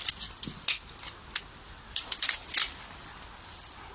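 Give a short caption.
Aluminium shock-corded pole frame of a lightweight bucket-style camping chair being pulled apart and folded. The tube sections click and clink against each other in irregular clusters of sharp metallic taps.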